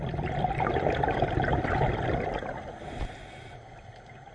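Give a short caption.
Scuba diver breathing underwater through a regulator.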